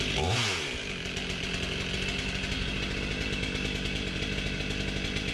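Stihl chainsaw engine running steadily, with a brief louder burst about half a second in where its pitch swoops.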